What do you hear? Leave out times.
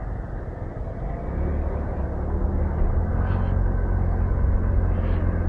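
Low wind and road rumble on the camera microphone of a moving electric scooter, with no engine note.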